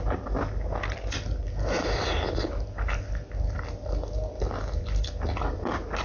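Close-miked eating sounds of a person chewing and biting food, with many short wet smacks and clicks. The loudest click comes about five and a half seconds in.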